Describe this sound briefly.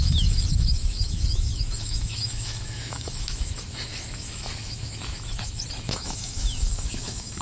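Dogs moving through dry grass and stalks: light rustling and scattered small clicks, with two sharper ticks, over a low rumble early on. A few faint high chirps are heard.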